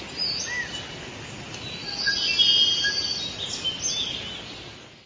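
Tropical forest ambience: a steady hiss with several birds chirping and whistling in short calls, busiest in the middle, cutting off suddenly near the end.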